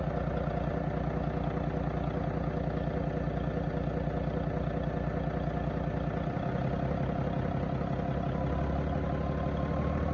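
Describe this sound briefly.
Volvo D12 12.1-litre inline-six diesel truck engine running on a test stand.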